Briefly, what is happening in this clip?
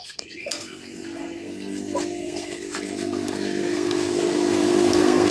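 A motor vehicle's engine passing.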